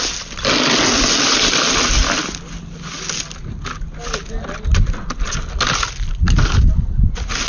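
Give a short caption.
Plastic leaf rake dragged across lawn grass and fallen twigs, stroke after stroke, the twigs crackling.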